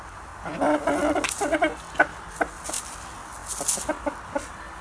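Game rooster calling: a short run of harsh, pitched clucking calls starting about a second in and lasting about a second, followed by a few scattered sharp clicks.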